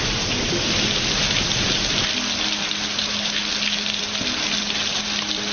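Heavy rain falling steadily on a yard and wet concrete patio, a dense even hiss. A faint steady low hum comes in underneath about two seconds in.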